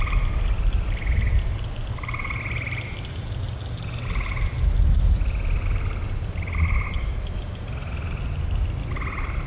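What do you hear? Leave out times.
Frogs calling.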